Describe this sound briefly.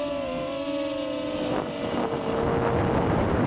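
Walkera QR Ladybird micro quadcopter's motors and propellers whining steadily.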